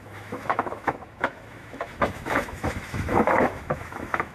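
Dry fallen leaves rustling and crackling in irregular bursts as a Bernese Mountain Dog roots through a leaf pile, loudest a little past the middle.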